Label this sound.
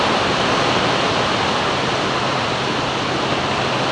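ocean waves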